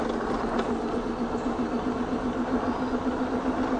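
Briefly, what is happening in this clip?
E-bike's electric hub motor whining under throttle over a steady rush of wind and tyre noise.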